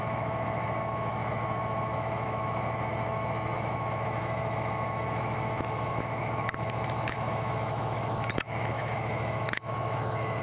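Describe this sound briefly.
EMD GP39-2 diesel-electric locomotive's turbocharged V12 engine working hard at high throttle, pulling a heavy freight train: a loud, steady drone.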